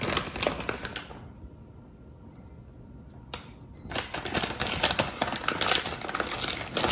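Crinkly rustling and rapid light ticking of a plastic bag of shredded mozzarella being handled while cheese is sprinkled by hand, stopping for about two seconds partway through with a single click.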